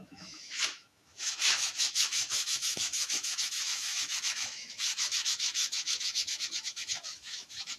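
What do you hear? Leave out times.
Hand scrubbing down the cast-iron six-cylinder engine block of an FJ Holden to prepare its surface for paint: fast, steady rubbing strokes in long runs.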